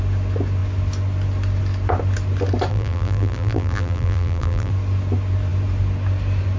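Light clicks and ticks of gloved hands fitting wires and a small circuit board into a plastic battery-pack case, with a few sharper clicks about one and a half to two and a half seconds in, over a steady low hum.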